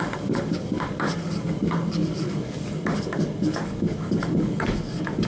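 Marker pen writing on a whiteboard: a run of short, irregular strokes and taps as a line of text is written out.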